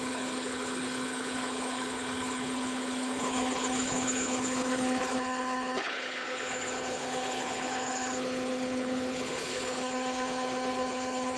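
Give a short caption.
CNC router spindle running a small end mill through a steel mould block: a steady hum at one constant pitch, with overtones that come and go, over the hiss and chatter of the cut.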